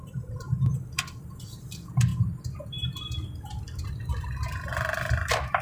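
Low road and engine rumble heard inside a moving car, with scattered light clicks and ticks at irregular moments.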